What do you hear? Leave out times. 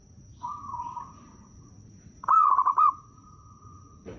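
Zebra dove (perkutut) singing.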